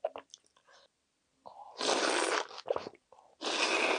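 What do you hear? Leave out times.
Eating cold mulhoe with somen noodles: crunchy chewing and wet mouth clicks throughout.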